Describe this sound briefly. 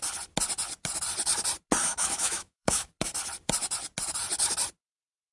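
Scratching, rubbing noise in about eleven short bursts, each cut off abruptly into dead silence.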